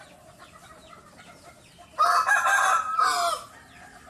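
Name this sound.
rooster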